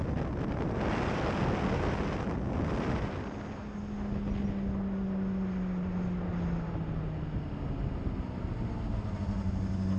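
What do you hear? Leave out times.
Sport motorcycle ridden at speed, heavy wind rush over the on-bike microphone drowning the engine.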